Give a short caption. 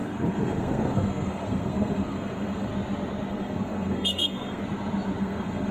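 Steady low rumble with a constant hum as cars are driven off a ro-ro car-carrier ship down its steel stern ramp.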